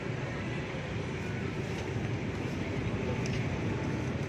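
Steady low rumble of passing road traffic on a busy street, with a few light crackles of a plastic bag being handled.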